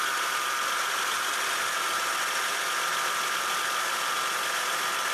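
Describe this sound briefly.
2013 Kia Sorento 3.5-litre V6 running at idle, with its serpentine belt and pulleys turning and a steady high tone over the engine noise.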